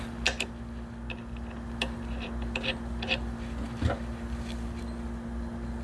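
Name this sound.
metal parts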